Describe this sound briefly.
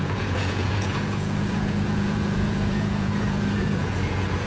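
Engine-driven power unit of a giant hydraulic robotic arm running with a steady drone.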